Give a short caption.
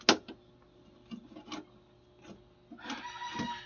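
Sharp clicks as a test-light bulb's plug is pushed into surface-mounted outlets and light switches are flipped.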